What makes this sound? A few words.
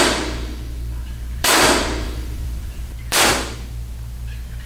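clap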